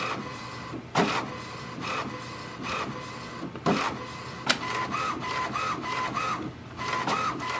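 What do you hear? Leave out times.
HP Envy 6155e inkjet printer printing its ink-cartridge alignment page: the print carriage makes short whirring passes back and forth again and again, with scattered sharp clicks as the paper is stepped through.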